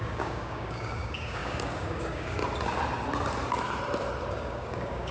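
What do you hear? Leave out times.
Background chatter over a steady low hum, with a few sharp clicks.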